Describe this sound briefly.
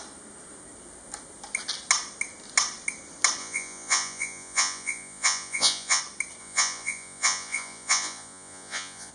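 Turn-signal click unit on a Honda CT125 clicking evenly in time with the flashing LED indicators, fitted so the signals make an audible tick. Two sharper clicks and a short hum come first.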